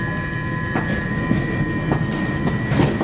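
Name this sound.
train doors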